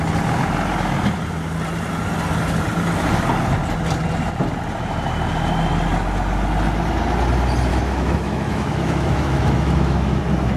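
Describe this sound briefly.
Hino dump truck's diesel engine running steadily.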